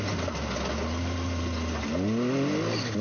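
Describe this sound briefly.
Can-Am Maverick X RC Turbo RR side-by-side's turbocharged three-cylinder engine, revving up and falling back over and over as it is driven hard and slid around on loose dirt.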